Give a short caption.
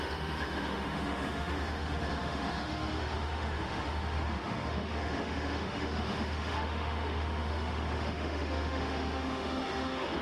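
Class 180 diesel multiple unit running through the station: a loud, steady low rumble of its underfloor diesel engines and wheels on the rails.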